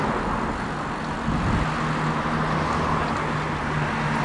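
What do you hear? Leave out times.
City street traffic heard from a moving bicycle, with wind buffeting the microphone.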